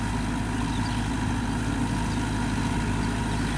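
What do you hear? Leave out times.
TAFE 5900 DI tractor's diesel engine running steadily under load, driving a rotary tiller through wet mud.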